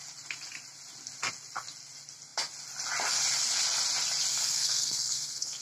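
Hot-oil tempering of mustard seeds, cumin, asafoetida and garlic sizzling in a kadhai. The sizzle grows louder about midway as a spoon stirs it, with a few sharp clicks.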